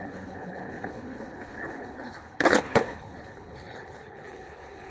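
Skateboard wheels rolling on concrete. A little over halfway through comes a loud clatter and then a sharp clack as a flip trick over a strap (a hippie jump) is landed, and the board rolls on more quietly.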